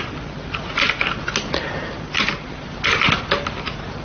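Computer keyboard keys being typed: a few separate keystrokes, then a quick run of several about three seconds in.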